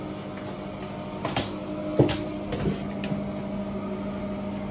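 A steady low hum in a small tiled room, with a few light knocks and clicks about one and a half, two and three seconds in.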